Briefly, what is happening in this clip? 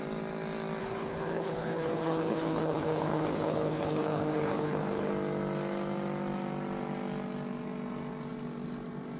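Radio-control Nieuport 28 model airplane's engine and propeller droning steadily in flight, stuck at a fixed part throttle just high enough to fly after throttle control was lost.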